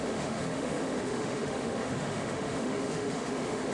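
Railroad speeder (track motor car) travelling along the rails: its small engine running steadily under continuous wheel noise from the track.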